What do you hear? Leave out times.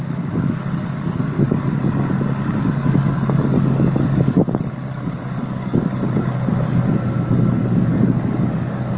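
Lifeboat launch tractor's diesel engine running steadily as it tows a lifeboat on its trailer across the sand, with wind buffeting the microphone and a few sharp knocks.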